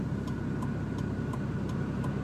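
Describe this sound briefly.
Nissan Patrol GQ's 2.8-litre RD28 turbo-diesel straight-six idling steadily, heard from inside the cab through a 3-inch exhaust with no mufflers. A light, regular ticking runs over it.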